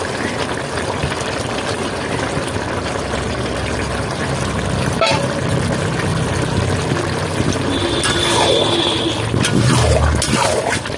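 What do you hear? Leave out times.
Thick curry in a metal pot bubbling and sizzling steadily on the heat as its gravy cooks down.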